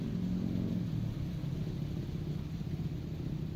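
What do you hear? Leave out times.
Outdoor street ambience.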